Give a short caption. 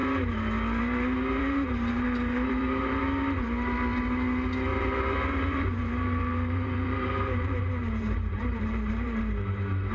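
Renault Clio 3 rally car's four-cylinder engine, heard from inside the cabin, at full throttle: the pitch climbs and drops sharply again and again as it shifts up through the gears.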